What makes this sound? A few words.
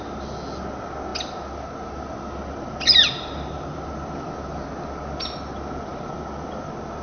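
northern flicker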